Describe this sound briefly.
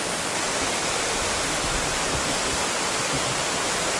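Waterfall pouring into a rock pool.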